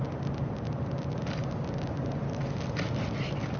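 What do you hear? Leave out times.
A few faint taps of a chef's knife on a wooden cutting board as a red hot pepper is sliced, over a steady low hum.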